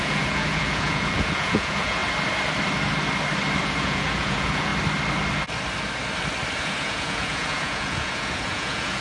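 Fire engine idling with a steady low hum and a faint high whine, broken by a couple of light knocks about a second in. Partway through the sound cuts abruptly to a plainer steady idling hum without the whine.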